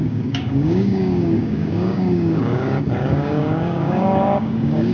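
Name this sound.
car engine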